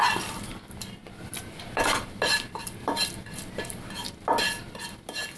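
A spatula scraping and tapping against a pan and a stainless-steel mixer jar as cooked tomato-onion masala is scooped into the jar: about a dozen irregular knocks and scrapes, some leaving a brief ring.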